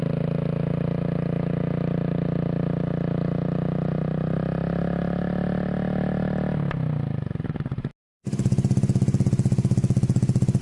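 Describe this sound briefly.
Single-cylinder automatic scooter engines idling through aftermarket racing slip-on exhausts.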